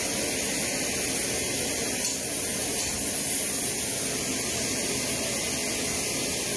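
Steady jet-engine roar with a high, hissing whine, unbroken and unchanging in level: an aircraft engine running on the airfield apron.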